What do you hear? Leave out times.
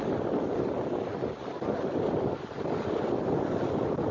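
Steady rushing of a scallop vessel's bow wave breaking along the hull, mixed with wind buffeting the microphone.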